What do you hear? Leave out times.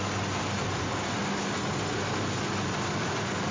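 Rice combine harvester running steadily as it moves through the crop, its diesel engine and threshing gear making a loud, even mechanical drone.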